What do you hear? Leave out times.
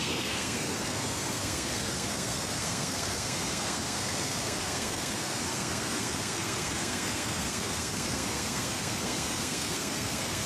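Large waterfall in flood, white water pouring over and crashing against rocks: a steady rush with no let-up.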